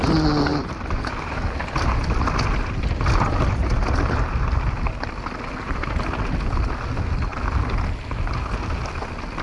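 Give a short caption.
Downhill mountain bike descending a bike-park trail, heard from a helmet camera: steady wind rush over the microphone, with tyres on gravel and dirt and a constant clatter of small rattles and knocks from the bike.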